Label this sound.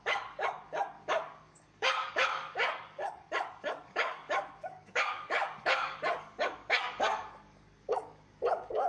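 dog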